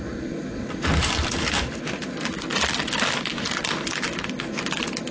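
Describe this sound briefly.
Small gas canister stove burning steadily under a lidded titanium pot, with scattered light clicks.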